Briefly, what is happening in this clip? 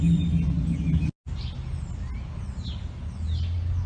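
Songbirds chirping and singing, many short quick chirps, over a steady low rumble.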